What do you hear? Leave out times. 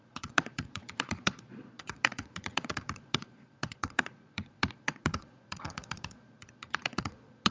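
Typing on a laptop keyboard.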